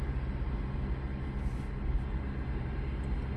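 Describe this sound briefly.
A car driving along a road: a steady low rumble of engine and tyres with a low hum.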